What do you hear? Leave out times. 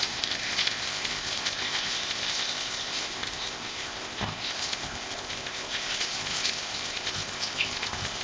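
Bammy (cassava flatbread) frying in shallow oil in a non-stick pan: a steady sizzle with scattered small pops.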